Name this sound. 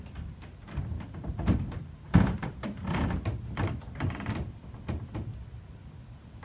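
knocks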